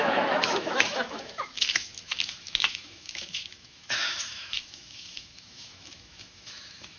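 Metal bar stool knocking and clinking as it is set upright on the floor and sat on: a cluster of light knocks in the first couple of seconds, then a few scattered clicks.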